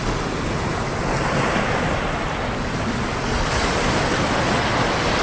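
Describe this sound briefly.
Ocean surf.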